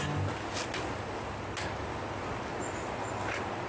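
Mostly quiet, with a few faint sharp clicks and knocks and a brief low hum just after the start: handling noise as a bass guitar is moved about.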